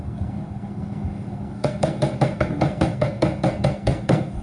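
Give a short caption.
A spoon knocking and scraping inside a tin can of coconut cream as the cream is dug out into a blender.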